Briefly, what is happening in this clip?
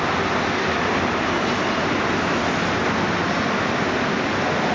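Paris Métro trains in a vaulted underground station.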